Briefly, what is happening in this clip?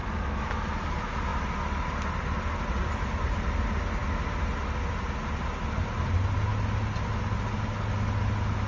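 Engine of a parked Chevrolet police SUV idling with a steady low rumble.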